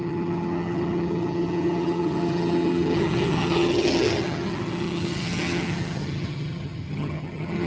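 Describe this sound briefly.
Cars driving past one after another on a short demonstration road.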